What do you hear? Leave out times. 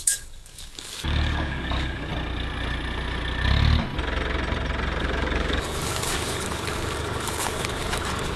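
Diesel excavator engine running steadily while it lifts a scrap steel beam on slings, with scattered knocks and clanks. The sound changes abruptly several times.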